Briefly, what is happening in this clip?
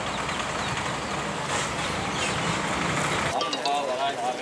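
Outdoor street noise with a running vehicle engine rumbling underneath.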